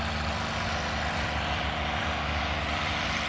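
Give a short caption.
John Deere farm tractor's engine running steadily under load as it pulls a weight-transfer sled.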